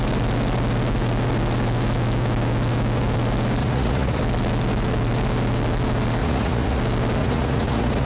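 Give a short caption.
Very loud, steady drone of an aircraft's engines heard inside the cabin, with a strong low hum and a wash of rushing noise, unchanging throughout.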